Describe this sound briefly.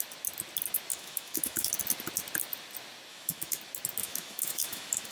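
Typing on a computer keyboard: a run of light, irregular key clicks.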